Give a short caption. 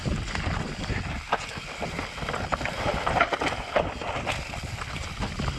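Mountain bike descending a rocky dirt singletrack: wind buffeting the microphone over the noise of tyres on dirt and stones, with frequent short knocks and rattles as the bike goes over bumps and rocks.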